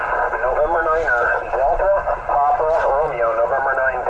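A distant station's voice received on an HF transceiver and heard through its speaker: thin, narrow-band single-sideband speech over steady receiver hiss.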